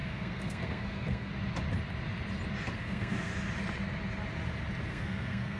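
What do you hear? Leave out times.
Steady cabin noise of an airliner parked at the gate: a low hum and the rush of the cabin air supply.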